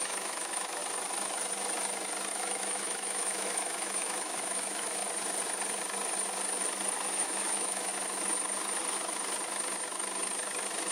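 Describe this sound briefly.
AgustaWestland AW139 twin-turbine rescue helicopter hovering with its winch cable down: a loud, steady rotor and engine sound with a constant high turbine whine.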